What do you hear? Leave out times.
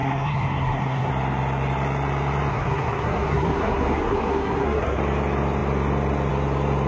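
Sonalika mini tractor's small diesel engine running steadily under load while it pulls a cultivator through ploughed soil.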